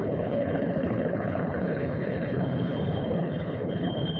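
Scooter engine running at low speed as the rider slows and pulls over, with road and traffic noise.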